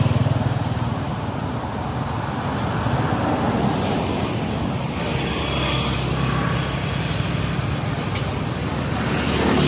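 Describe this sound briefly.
Road traffic.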